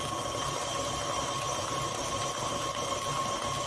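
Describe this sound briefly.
KitchenAid stand mixer running steadily, its flat beater turning through thick creamed butter, sugar and egg batter. The motor's hum.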